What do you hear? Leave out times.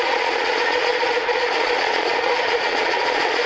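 Milling machine's angle head driving a large drill into the steel end of a truck tie rod: a steady scraping, grinding cut with the machine's drive running under load. The motor is fed at a very low frequency to keep the spindle slow so the drill doesn't jam.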